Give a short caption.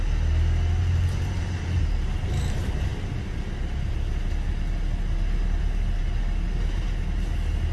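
Steady low rumble of a single-deck service bus's engine and running gear heard from inside the saloon while it is under way. Occasional knocks and rattles from the bus body come through.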